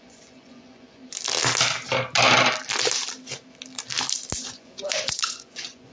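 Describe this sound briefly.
A lump of slime being squeezed and folded by hands, making sticky squishing with small popping clicks.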